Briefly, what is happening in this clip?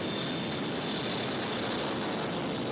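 Boeing 720 four-engine jetliner at full takeoff power.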